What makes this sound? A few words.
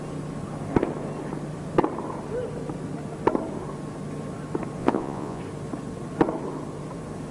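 tennis ball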